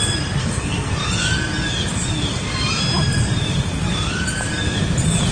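Outdoor ambience of many birds chirping: short curved notes, several at once, repeating over a steady low rumble of background noise.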